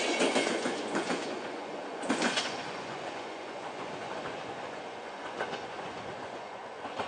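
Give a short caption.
Passenger train coaches passing at speed, with a dense rolling rumble and wheels clacking over rail joints.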